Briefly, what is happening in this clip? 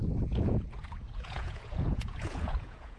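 Wind buffeting the microphone in gusts as a loud low rumble, over choppy lake water lapping against the side of the boat.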